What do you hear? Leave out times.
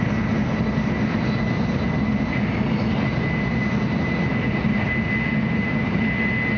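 Cabin noise inside a JR Central N700A Shinkansen car while the train runs: a steady, even rumble with a thin high tone held over it.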